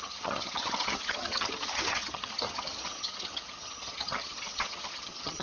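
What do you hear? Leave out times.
Small seluang fish deep-frying in a wok of hot oil, sizzling and crackling steadily, while a spatula stirs them and clicks against the wok.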